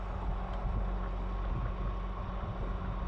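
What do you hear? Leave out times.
Bucket truck's engine running steadily, a low even hum, with a few sharp clicks and knocks of handling in the fiberglass bucket.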